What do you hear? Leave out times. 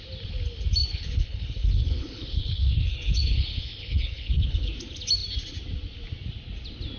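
Wild songbirds singing and chirping, many short high calls and trills overlapping one another.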